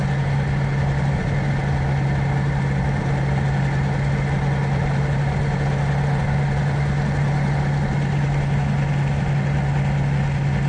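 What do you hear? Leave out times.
Suzuki GrassTracker BigBoy's air-cooled single-cylinder engine running steadily at an unchanging speed, a constant low hum with no revving.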